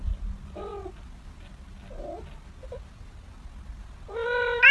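Cat meowing: a few soft, short meows, then one long, loud meow that starts about four seconds in and rises in pitch.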